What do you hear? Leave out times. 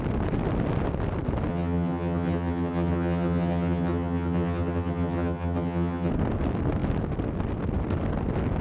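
Steady wind noise rumbling over the camera microphone on a Kawasaki sport motorcycle cruising at highway speed, with the engine and road noise buried under it.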